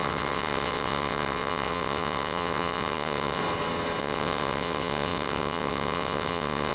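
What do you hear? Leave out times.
Motorboat engine running steadily under way, a constant hum of several pitches over an even rush of water.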